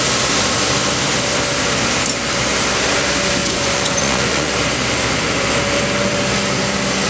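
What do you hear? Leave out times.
Kobelco SK200 hydraulic excavator's diesel engine running steadily under load as its bucket digs asphalt out of a dump truck's bed, with a steady hum over the engine noise.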